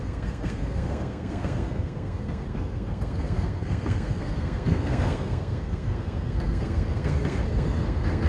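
Empty autorack freight cars rolling past: a steady rumble of steel wheels on rail, with occasional clacks as the wheels cross rail joints.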